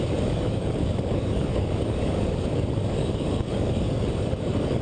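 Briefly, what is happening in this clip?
Car driving along a road: a steady low rumble of road and wind noise.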